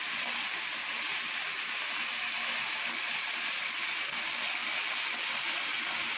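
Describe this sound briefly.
Sliced beef, chicken, sausage and squid sizzling steadily on a hot yakiniku grill pan, an even frying hiss.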